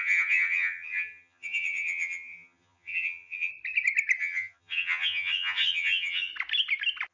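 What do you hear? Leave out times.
Yellow-vented bulbul (trucuk) singing.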